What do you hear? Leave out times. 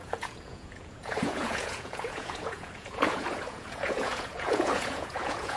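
Water splashing and sloshing in a few short bursts.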